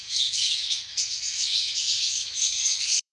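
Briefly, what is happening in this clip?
A pair of blue lovebirds chattering and chirping in busy, overlapping bursts.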